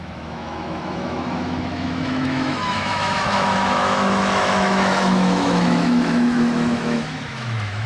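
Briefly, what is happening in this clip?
Sports cars driving hard past a trackside microphone one after another: a Nissan 370Z Nismo, a Porsche 911 GT2 RS and a BMW E46 coupe. Their engine notes rise and fall through gear changes.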